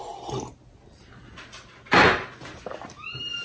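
A sip of coffee drawn from a ceramic mug, then a sudden loud exhale about halfway through. Near the end a high, drawn-out whine rises and then holds for over a second.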